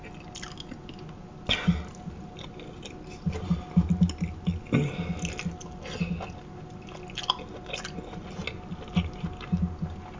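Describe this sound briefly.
Chewing a mouthful of seafood boil, with wet lip-smacking and sharp mouth clicks coming in irregular clusters.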